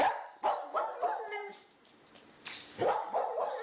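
A dog barking in quick runs of short barks, with a pause of about a second in the middle.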